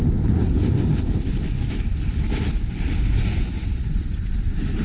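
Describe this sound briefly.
Wind buffeting a GoPro Hero Session's microphone while skiing downhill, a steady low rumble. Over it, the hiss and scrape of skis on packed snow rises and falls with the turns.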